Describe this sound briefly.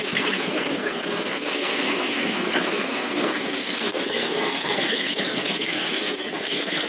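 Aerosol spray paint cans hissing onto a wall in short and longer bursts, the hiss cutting off and starting again many times.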